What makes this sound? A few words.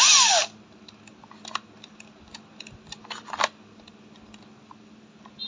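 cordless drill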